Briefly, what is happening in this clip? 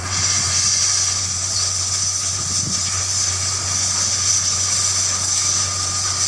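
Arc welding.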